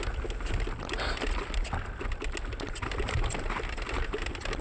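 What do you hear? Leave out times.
Mountain bike riding down rough dirt singletrack: tyres rumbling over the ground and the bike rattling with many small knocks.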